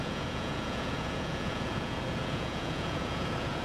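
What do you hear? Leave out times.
Helicopter in steady cruise heard from inside the cabin: a constant drone of engine and rotor with steady high-pitched whine tones over it.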